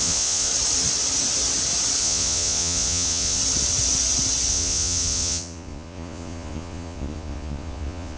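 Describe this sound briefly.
A Hyundai coach idles at a standstill while a long hiss of compressed air escapes from its air system, typical of air brakes or suspension venting.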